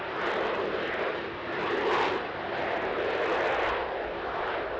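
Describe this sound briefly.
An AV-8B Harrier II's Rolls-Royce Pegasus vectored-thrust turbofan running at high power while the jet flies slowly with its landing gear down, held up on engine thrust.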